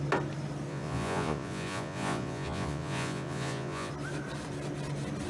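Cloth towel rubbing against the underside of a car hood in uneven strokes, with one sharp click about a third of a second in. A steady low hum runs underneath.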